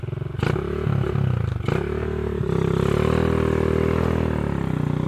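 KRY200 enduro dirt bike engine revving under load while the bike is worked up a muddy rut. The engine revs rise about two and a half seconds in and hold steady, with a couple of sharp knocks early on.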